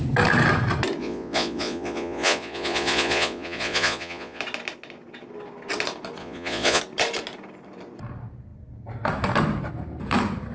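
Boiled potato being grated on a stainless-steel box grater: irregular rasping strokes and light clicks of the grater, with a louder knock at the start and a short pause about two-thirds of the way through.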